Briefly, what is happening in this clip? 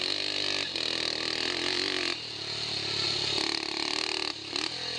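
BSA C15's 250 cc single-cylinder four-stroke engine being ridden hard, repeatedly revving up and dropping back as the throttle opens and closes and the gears change. Heard from the rider's goggle camera, with a steady hiss over it.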